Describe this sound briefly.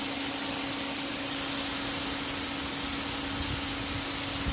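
Electric pressure washer running with the trigger held: a steady hum from the motor and pump under the hiss of the water jet blasting concrete. The pump runs only while the trigger is pulled.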